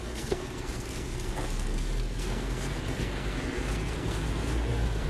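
Engine and road rumble of a car heard from inside its cabin while driving in traffic, growing louder about two seconds in.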